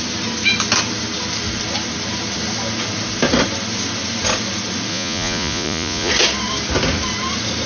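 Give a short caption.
Diced beef steak frying in a skillet: a steady sizzle, with a few sharp clicks and knocks of utensils against the pans.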